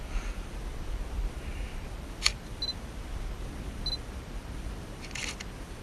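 A DSLR camera being used: a sharp click, two short high autofocus-confirmation beeps, then a brief clatter of shutter clicks a few seconds later, over a faint low rumble.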